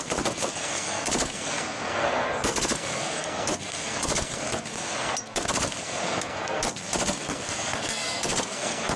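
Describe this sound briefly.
Two AR-15-pattern carbines firing at the same time, fast runs of shots mixed with single shots and overlapping each other.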